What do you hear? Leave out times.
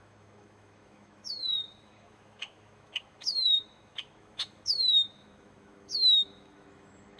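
Juvenile bald eagle calling.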